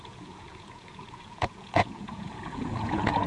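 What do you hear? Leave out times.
Underwater sound from a scuba diver's camera.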